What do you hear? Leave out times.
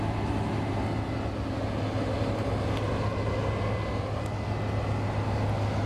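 Combine harvester running as it cuts wheat: the steady drone of its diesel engine and threshing machinery, with a thin high whine over it.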